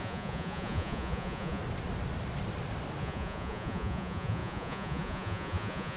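Steady rush of sea breeze and surf on the beach, with wind rumbling on the microphone. A faint tap sounds about four and a half seconds in.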